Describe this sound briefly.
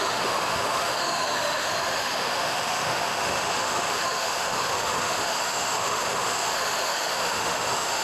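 DeWalt FlexVolt battery chainsaw with a ripping chain cutting lengthwise along the grain of a hard Australian bloodwood log, running steadily under load. The motor's high whine dips in pitch a few times as the cut goes on.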